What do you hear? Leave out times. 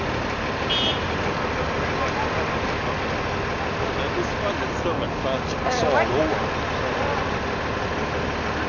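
Street traffic noise with a city bus's diesel engine idling close by.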